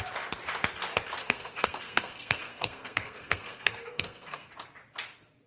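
A small audience clapping: distinct, quick claps that thin out and stop about five and a half seconds in.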